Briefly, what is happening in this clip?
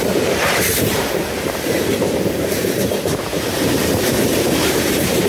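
Freight train rolling past at close range: a steady rumble and clatter of wheels over the rails, with short high-pitched wheel squeals now and then.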